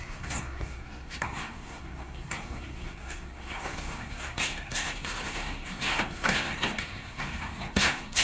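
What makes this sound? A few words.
cardboard scratching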